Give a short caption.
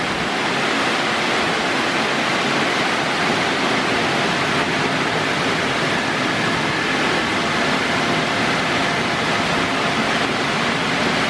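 Ceccato Aquarama Stargate S7 rollover car wash's dryer blowers running, a loud steady rush of air with a faint whine over it, as the gantry travels along the car.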